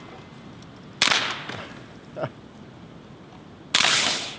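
Two shots from a Ruger Charger .22 LR semi-automatic pistol loaded with subsonic ammunition: one about a second in and one near the end, each a sharp, fairly quiet crack.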